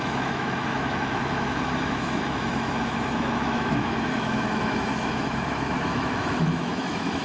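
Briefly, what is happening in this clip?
Heavy diesel engine of earthmoving machinery running steadily.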